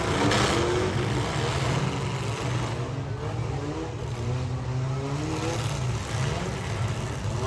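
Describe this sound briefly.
Several demolition derby vehicles' engines running loud and revving, over and over, with pitch rising on each rev.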